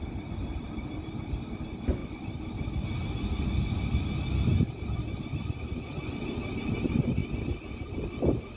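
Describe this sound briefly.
South Western Railway Class 444 Desiro electric multiple unit pulling away, its traction motor whine climbing steadily in pitch as it gathers speed and passes, over a low rumble.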